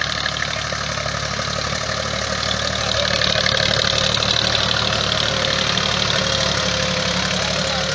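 Deutz-Fahr Agrolux 45 tractor's diesel engine running steadily under load while pulling a cultivator through the soil, a little louder about three seconds in.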